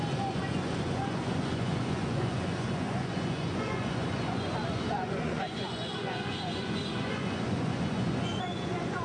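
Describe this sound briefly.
Busy motorbike and car street traffic with vehicle horns honking.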